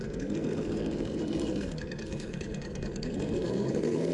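Simulated engine sound from an RC crawler's Sense Dual ESS sound kit, playing through its speaker. It revs up about half a second in, drops back around two seconds, then climbs again near the end as throttle is worked on a truck that is high-centred on an obstacle.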